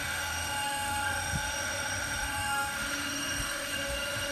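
A steady machine hum made of several held tones over a low rumble, unchanging in pitch or level.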